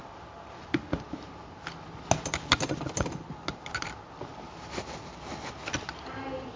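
Irregular small clicks and taps of tongue-and-groove pliers gripping and working parts on a metal ABS modulator unit.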